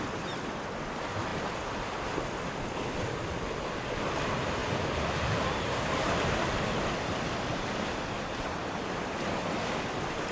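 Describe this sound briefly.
A steady rushing noise.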